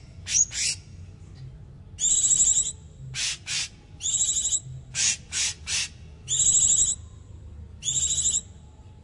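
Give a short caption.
Blue-winged leafbird (cucak cungkok) singing in harsh, dense bursts of high notes with short pauses between phrases.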